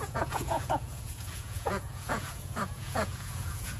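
Chickens clucking: a quick run of about six short calls, then single calls every half second or so.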